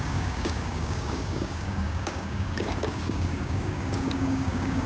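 Metal ladle knocking and scraping against an aluminium cooking pot as pork leg and bamboo shoots are stirred: a handful of sharp clinks, the loudest about two seconds in, over a steady low background rumble.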